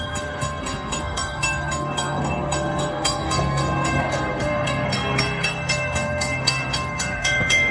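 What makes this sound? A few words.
crossing bell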